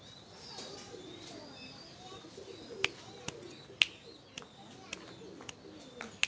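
Domestic pigeons cooing softly, with faint high chirps. About three seconds in a series of sharp clicks starts, about eight in all, louder than the cooing.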